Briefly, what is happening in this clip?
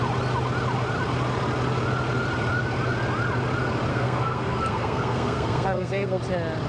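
Emergency-vehicle siren wailing, rising and falling in pitch.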